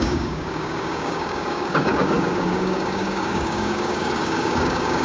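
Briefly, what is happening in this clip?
New Way Mammoth front-loader garbage truck's diesel engine revving as its hydraulic arms lift a dumpster.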